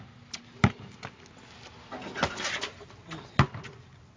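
Basketball dribbled on a concrete driveway: three sharp bounces, two within the first second and one more about three and a half seconds in.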